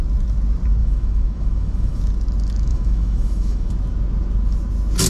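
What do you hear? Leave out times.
Steady low rumble of a car's engine and road noise heard inside the cabin.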